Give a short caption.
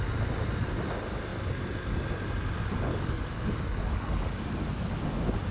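Honda CRF motorcycle running under way, with wind rushing over the microphone.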